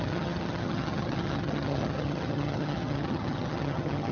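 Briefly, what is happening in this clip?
Harley-Davidson flathead motorcycle engine running steadily under load, pulling uphill, heard from the bike along with a rushing noise.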